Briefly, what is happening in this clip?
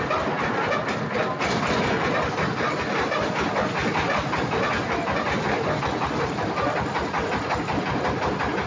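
Mobile rice mill running steadily: its engine drives the belt-driven rice huller and polisher, making a continuous mechanical noise with a fast engine beat.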